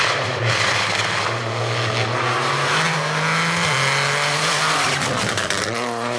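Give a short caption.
Rally cars driven flat out on a tarmac stage, engines revving hard, the pitch climbing through the gears and dropping as the drivers lift and brake for corners, several times over.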